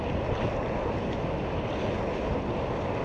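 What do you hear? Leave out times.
Water rushing along the hulls of a Tornado catamaran under sail, with wind buffeting the onboard microphone.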